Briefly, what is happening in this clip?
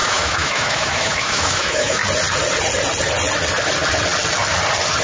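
A flat fan of water spraying onto a soaked rug, a steady rush that swells and eases as the jet sweeps across the pile.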